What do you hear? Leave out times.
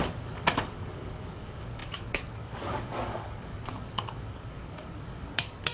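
Clinks of a socket being fitted onto a wrench.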